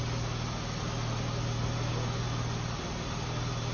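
Car engine idling steadily, a constant low hum.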